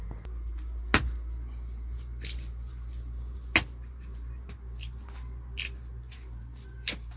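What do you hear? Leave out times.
Hands handling and stretching thin dough, soft handling noise with four sharp clicks spread through it, over a steady low rumble.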